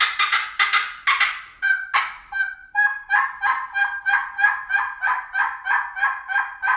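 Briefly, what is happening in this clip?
A three-reed batwing diaphragm mouth turkey call, the Pecker Wrecker Hot Lips, played to imitate a hen turkey.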